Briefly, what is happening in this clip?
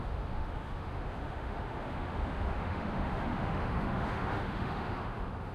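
A motor vehicle passing by.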